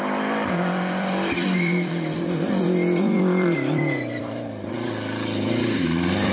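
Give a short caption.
Rally car engines revving hard through tight hairpins, the pitch rising and falling again and again with throttle and gear changes. Several cars pass one after another, and the sound breaks off abruptly where one car's clip gives way to the next.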